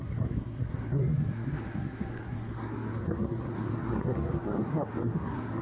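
A ship's engine hums steadily, with wind buffeting the microphone. A heavy thump comes about a second in, and a few lighter knocks follow later.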